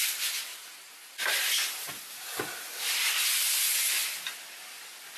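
Hand work on electrical wiring with crimping pliers: a few light clicks and knocks as spade connectors are crimped and wires handled, among soft rustling swells.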